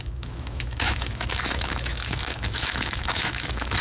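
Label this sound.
foil wrapper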